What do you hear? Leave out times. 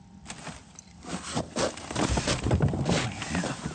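Close, irregular crunching and knocking on snowy ice as someone steps up to a fishing hole and handles the flasher's transducer and its cord.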